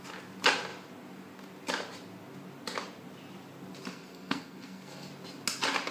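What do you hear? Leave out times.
Plastic shampoo bottle being handled while wooden sticks are pushed through holes in its sides: a series of short crinkling scrapes, about six in all.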